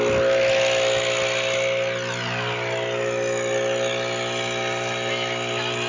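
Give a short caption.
Backpack leaf blower's petrol engine running steadily at high speed.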